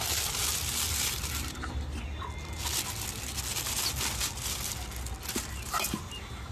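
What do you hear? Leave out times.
Rustling and tearing in several irregular bursts.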